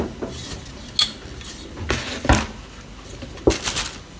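Handling noise from a plastic LED work light and its stand: a few sharp clicks and knocks of plastic and metal parts, unevenly spaced, the loudest about halfway through.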